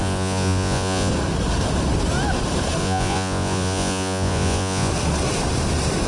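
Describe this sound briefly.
Wind buffeting the microphone over waves and surf in the inlet, with boat motors running.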